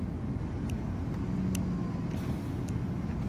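Several light clicks, about a second apart, from the front-panel buttons of a ReVel transport ventilator as its display is stepped through to the I:E ratio screen, over a steady low background rumble.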